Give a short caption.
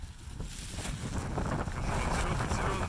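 Wind buffeting the microphone as a low rumble.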